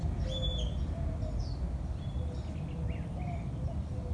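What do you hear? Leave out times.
Birds calling.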